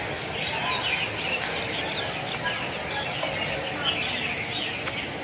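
Many small birds chirping in short, scattered calls over a steady background hum of outdoor noise.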